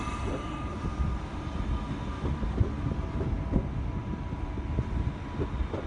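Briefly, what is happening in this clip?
Siemens Desiro ML (class 460) electric multiple-unit train at a station platform: a steady rumble of the train's running and motor noise with a faint steady electric whine over it.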